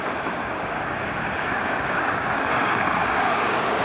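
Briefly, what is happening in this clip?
Street traffic with trams: first a Tatra tram rolling away along the tracks.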